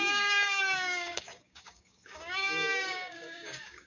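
Peafowl calling twice: two long, drawn-out calls, the first falling slightly in pitch, the second rising and then falling.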